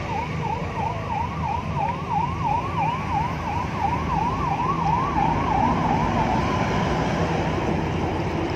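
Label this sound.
siren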